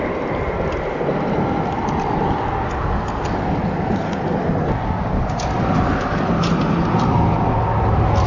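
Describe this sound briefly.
Steady rumble of passing road traffic, even and continuous, with a few faint short clicks.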